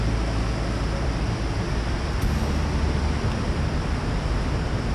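Whitewater rushing through a granite gorge cascade: a loud, steady roar of falling water with a deep low rumble.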